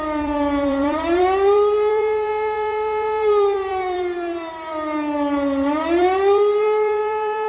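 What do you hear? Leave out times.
Civil defence siren sounding the one-minute 'Warnung' signal, a rising and falling wail.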